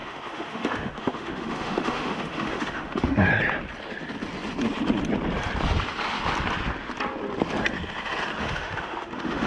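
Mountain bike rolling fast down a rough trail, its tyres crunching over dry leaf litter while the bike rattles and jolts over the bumps. A short louder sound comes about three and a half seconds in.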